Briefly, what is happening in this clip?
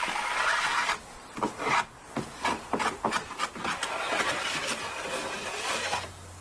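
Sandpaper rubbing over pressure-treated lumber in quick back-and-forth strokes: the door frame being sanded smooth.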